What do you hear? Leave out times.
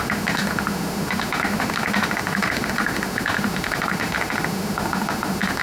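Fully tuned KeyCool KC84 mechanical keyboard with Akko CS Matcha Green linear switches and PBT doubleshot keycaps, typed on fast and continuously: a dense run of keystrokes with a few short pauses. The keystrokes are deep and thocky.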